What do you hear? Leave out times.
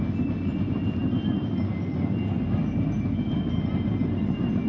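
Children's school drum band playing without a break, with dense, continuous drumming. Short high held notes sound over it at intervals.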